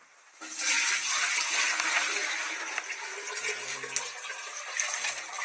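Water pouring from a plastic jerrycan into a container: a steady gushing rush that starts about half a second in.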